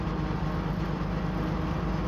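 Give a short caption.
1938 Graham-Bradley tractor's six-cylinder engine running steadily as the tractor drives along at road speed, heard from the driver's seat.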